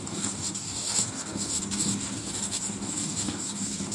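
Pencil writing on notebook paper: a faint, irregular scratching of short strokes as words are written out.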